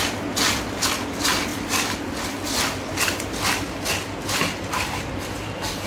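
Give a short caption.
Puffed rice being mixed and turned by hand in a steel bowl.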